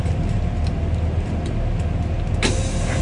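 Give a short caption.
School bus engine running, heard from inside the cabin.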